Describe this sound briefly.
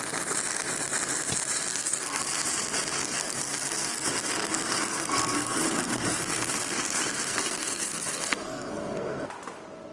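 Stick (MMA) welding arc from a 3.2 mm high-tensile electrode at 140 A, crackling and sizzling steadily.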